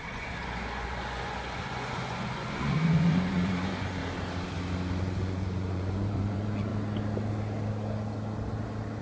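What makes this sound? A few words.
outboard motor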